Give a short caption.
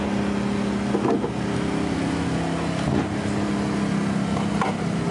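Construction work on lumber: a steady machine drone runs throughout, with about ten sharp knocks of tools striking wood at irregular intervals.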